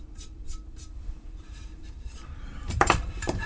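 A heavy cast stone or ceramic slab, missing one of its feet, is set down on a workbench. Near the end come a clatter of hard knocks and two heavy thumps, after faint light ticking about three times a second.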